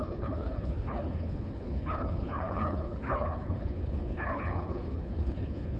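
A pack of rabbit hounds baying while running a rabbit's trail, with several voices giving mouth in overlapping calls roughly every second. A steady low rumble runs underneath.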